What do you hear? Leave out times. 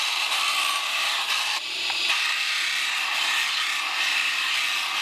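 Belt grinder grinding a san mai steel billet, a steady rasping hiss broken by a few short dips as the blade is lifted off the belt.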